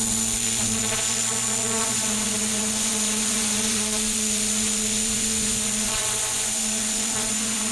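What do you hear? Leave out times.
Micro RC helicopter (E-flite Blade mCP X with an HP05 brushless main motor) running in flight, heard from the camera mounted on it: a steady high motor whine with a lower hum and rotor whir.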